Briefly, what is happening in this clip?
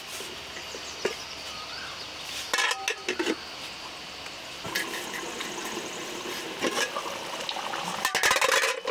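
Fish curry cooking in a metal pan on a gas stove, with liquid poured into it and light clinks of steel utensils.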